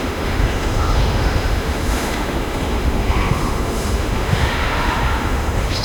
Soundscapes > Nature
20250312 Collserola Goldfinch
Collserola, Goldfinch, Nature